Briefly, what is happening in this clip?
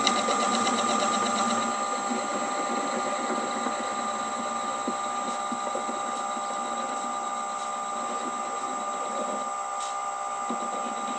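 Nova wood lathe running steadily with a steady motor whine.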